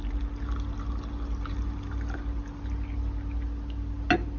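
Hot mulled wine poured from a white enamel jug into a ceramic cup, a steady trickling pour. A single sharp knock near the end.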